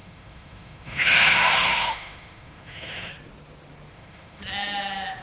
Seliste crickets and sheep
local sheep calling among the evening crickets